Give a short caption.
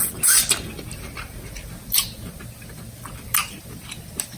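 A person chewing lobster meat in spicy sauce close to the microphone.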